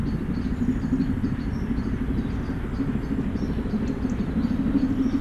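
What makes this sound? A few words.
steam locomotive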